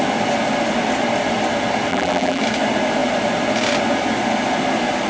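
Steady fan hum and hiss, with a light click nearly four seconds in.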